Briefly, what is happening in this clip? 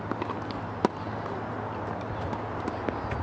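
Tennis ball struck by racket strings in a rally.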